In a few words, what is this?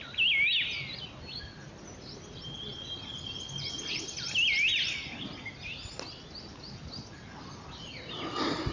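bird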